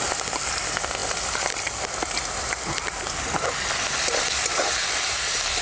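Chopped onions sizzling in hot mustard oil in a kadai, a steady loud hiss with small crackles, and a spatula stirring them near the end.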